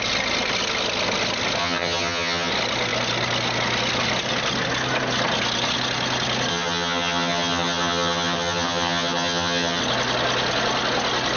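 Crawler bulldozer's engine running steadily, its note dropping a little near the end.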